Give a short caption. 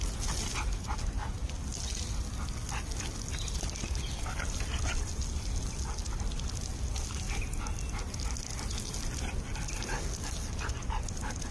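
A golden retriever making short, scattered sounds over a steady low rumble and a faint high hiss.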